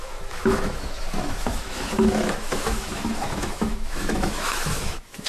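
Footsteps going down steep wooden loft stairs: irregular thuds on the wooden treads. Near the end the sound drops away suddenly, followed by a single sharp knock.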